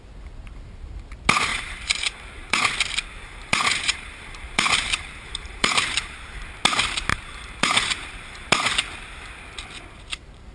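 Eight gunshots fired in a steady string about a second apart, each followed by a short echo.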